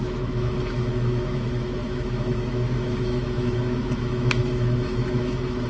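Steady low background hum of a small room, with one faint click about four seconds in.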